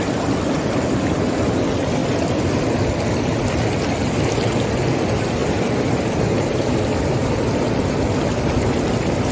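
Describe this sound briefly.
Fast mountain river rushing steadily over boulders.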